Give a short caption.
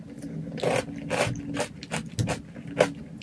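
Crunchy chewing of granola and a wooden spoon scraping and clicking against a glass bowl of yogurt, in many irregular short crunches and clicks over a steady low hum.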